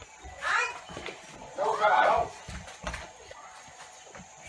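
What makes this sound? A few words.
child voice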